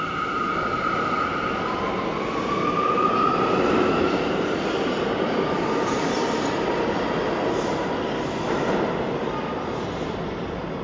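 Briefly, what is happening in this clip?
R179 subway train pulling out of the station. Its motors whine.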